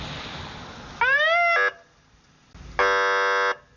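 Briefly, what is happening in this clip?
Police car siren giving a short rising whoop.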